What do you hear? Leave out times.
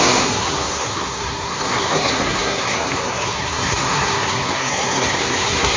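Small waves breaking and washing up on a sandy beach.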